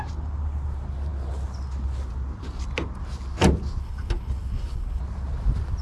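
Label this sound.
knocks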